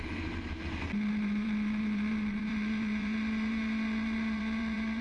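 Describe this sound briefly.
Sport bike engine at wide-open throttle on a top-speed run, heard onboard over heavy wind rush.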